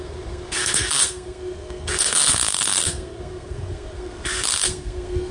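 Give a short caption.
Wire-feed MIG welder arc crackling in five short bursts.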